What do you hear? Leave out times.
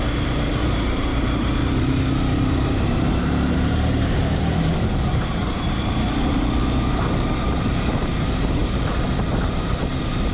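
Pulse 180 motorcycle's single-cylinder engine being started: a few small clicks.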